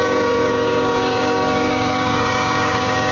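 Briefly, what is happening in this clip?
Norfolk Southern diesel locomotives' air horn sounding a series of long blasts with short breaks, over the low rumble of the diesel engines as they approach.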